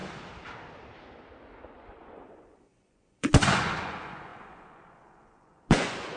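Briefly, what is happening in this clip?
Homemade aerial ball shells going off.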